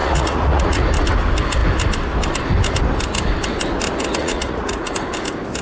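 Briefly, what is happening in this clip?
Road bike ride heard from the bike.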